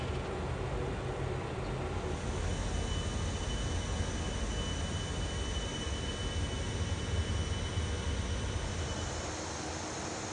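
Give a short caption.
Steady engine and airflow noise inside a KC-135 Stratotanker.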